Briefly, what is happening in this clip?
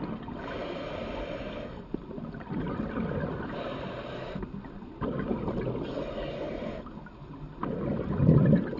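Scuba diver's regulator breathing underwater, heard through the camera's waterproof housing.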